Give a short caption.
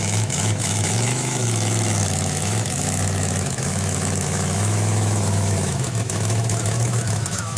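Big V8 engine of a lifted mud truck on giant tyres, revving up and down repeatedly under load as it pulls a stuck pickup out of deep mud on a tow strap.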